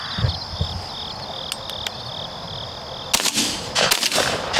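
Shotguns fired several times in quick succession by dove hunters, a sharp volley beginning about three seconds in. Crickets trill steadily beforehand.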